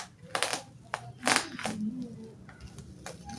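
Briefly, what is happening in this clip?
Plastic bubble wrap rustling and crinkling as hands pull it off a cardboard box.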